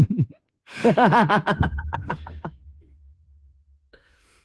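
People laughing: a short laugh, then a louder burst of laughter about a second in that breaks into quick pulses and trails off, with a faint breath near the end.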